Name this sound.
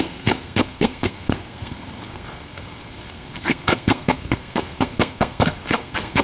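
tapping cap brim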